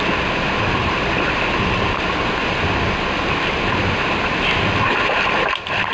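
Fast river water rushing over rocks, a steady hiss. From about four and a half seconds in, a hooked steelhead thrashes and splashes at the water's edge, louder and uneven.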